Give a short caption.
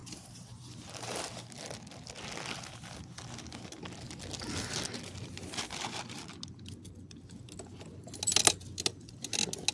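Metal ID tags jingling on a small dog's collar, with scattered clicks and rustles.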